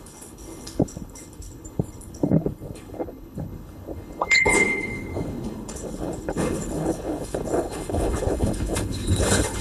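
Orona lift arriving at a landing: a few sharp clicks, then about halfway a loud clack with a single-tone chime lasting about a second. Knocking and handling noise follows as the landing door is opened.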